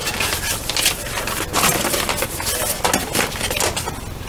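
Paper instruction sheets of a plastic model kit rustling and crinkling as they are picked up and leafed through, with a few sharper crackles, the loudest near the end.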